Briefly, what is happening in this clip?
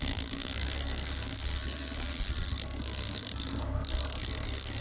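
Boat's outboard motor running steadily at trolling speed, a low even hum under a hiss.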